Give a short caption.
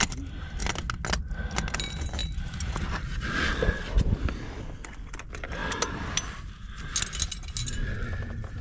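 Metal climbing gear (carabiners and camming devices) clinking and clicking in many short, uneven bursts, with hands and clothing scraping on sandstone as a climber works up a chimney and places protection.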